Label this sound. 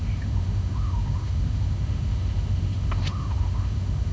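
birds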